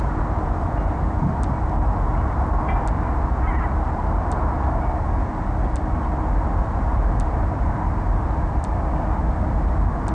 Drammendorfer Polder, Kubitzer Bodden - Electric sheep fence at dike
Electric sheep fence at dike sparks and catches wind